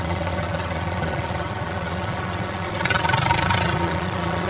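Bell backhoe loader's diesel engine running as the machine drives past, louder about three seconds in as it comes closest.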